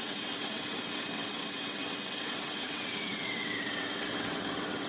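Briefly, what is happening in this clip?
Extrusion blow molding machinery running in a factory hall.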